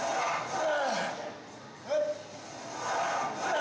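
A man yelling and groaning with effort as he strains through a heavy lift. There are three long, strained cries whose pitch bends up and down.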